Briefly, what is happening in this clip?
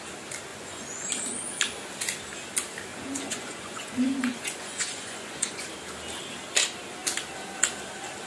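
Close-up eating sounds of mango being chewed, with scattered sharp wet mouth clicks and smacks throughout.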